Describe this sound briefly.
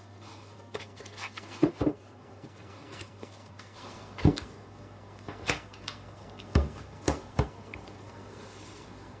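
Blu-ray box-set packaging being handled: irregular clicks, taps and short sliding scrapes of the plastic disc tray, discs, booklet and cardboard box, a few knocks louder than the rest.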